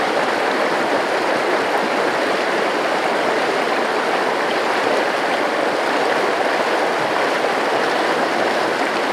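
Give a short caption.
Shallow, fast-flowing creek running over a rocky, gravelly bed: a steady wash of moving water.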